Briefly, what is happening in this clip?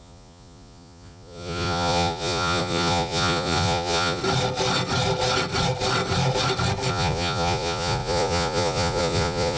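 Scattered knocks and clunks as the axe head is handled in its tank of liquid.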